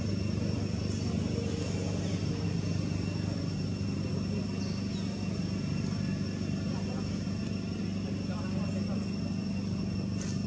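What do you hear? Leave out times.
Steady outdoor background: a continuous low hum like a running engine, with two steady high-pitched whines above it and what sounds like voices talking.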